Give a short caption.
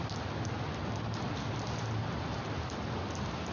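Steady rain falling on a hard surface: a continuous hiss with scattered sharp drop ticks and a low rumble underneath.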